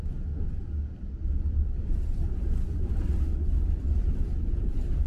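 Low, steady rumble of a moving vehicle heard from inside its cabin.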